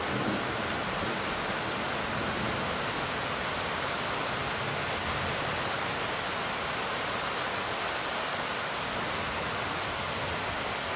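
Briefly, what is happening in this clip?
Steady rain with thunder.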